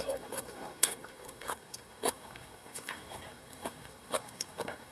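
Close sounds of eating: chewing and lip smacks, with scattered light clicks of a spoon against a bowl.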